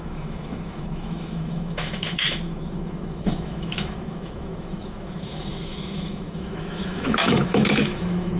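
Dupont lighter being worked for a flame-height test: one sharp metallic click about two seconds in, a fainter click a second later, and a short cluster of clicks and handling noise near the end.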